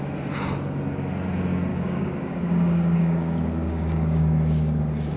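Propeller engine of a single-engine firefighting plane droning low overhead, its pitch shifting slightly as it passes and growing louder in the second half.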